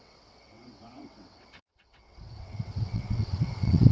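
Crickets trilling steadily, with the sound cutting out briefly about two seconds in; after that a low rumble sets in and grows louder toward the end. No gunshot.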